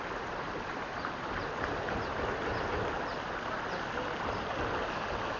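Shallow rocky stream running steadily over stones and small riffles, with faint short high chirps now and then.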